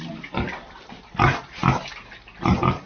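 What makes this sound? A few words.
pigs eating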